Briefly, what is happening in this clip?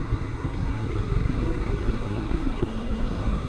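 Triumph Scrambler 1200 XC's 1,200 cc parallel-twin engine running as the motorcycle rides along, with a steady low rumble.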